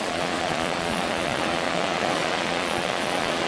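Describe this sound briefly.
Pacific Ocean surf breaking and washing up a sandy beach.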